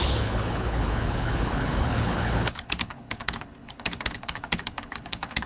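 Steady city street noise with a low traffic rumble, giving way a little under three seconds in to rapid clicking of typing on a computer keyboard.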